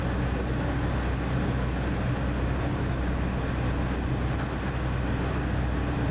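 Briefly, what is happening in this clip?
JNR KiHa 47 diesel railcar's engine idling at a standstill: a steady low hum heard from inside the car.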